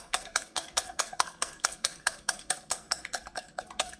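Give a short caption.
Scattered knocks and clinks as eggs are cracked into a stainless steel mixing bowl and the bowl is handled.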